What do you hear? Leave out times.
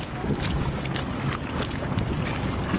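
Wind buffeting the microphone: a loud, steady low rumble with irregular crackles.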